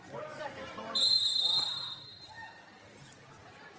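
A referee's whistle blown once: a single high, steady blast of about a second, starting about a second in, as the action on the mat is stopped. Shouting voices can be heard just before it, with quieter voices after.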